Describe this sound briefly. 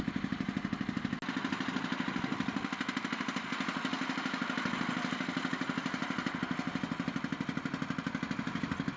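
Homemade farm truck's exposed single-cylinder diesel engine running steadily under the load of a full bed of rice sacks, a rapid even chugging.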